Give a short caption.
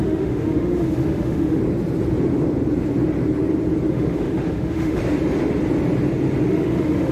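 Argo Cirebon passenger train running at speed, heard from inside the carriage: a steady rumble of wheels on rails.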